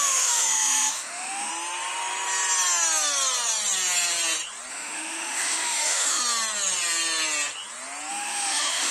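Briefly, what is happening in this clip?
Handheld rotary tool with a thin cut-off disc cutting black kydex sheath material.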